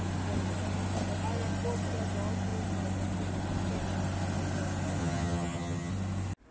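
Roadside traffic noise: a steady low engine hum under a wash of road noise, with faint voices. It starts abruptly just after the start and cuts off suddenly about a second before the end.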